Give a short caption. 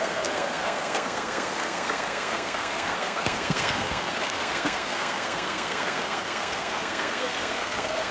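Heavy rain falling on a tin roof, a steady even noise.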